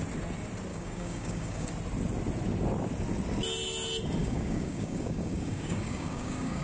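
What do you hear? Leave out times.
Steady engine and road noise of a motorbike being ridden slowly.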